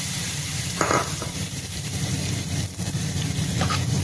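Hot oil tempering (tadka) sizzling as a steady hiss on the surface of yogurt-and-gram-flour kadhi. A ladle stirring the tempering in gives two short knocks, about a second in and near the end.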